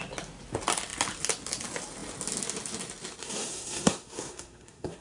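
Hands handling a cardboard shipping box: irregular clicks, taps and scratching on its top, with a stretch of crinkling in the middle.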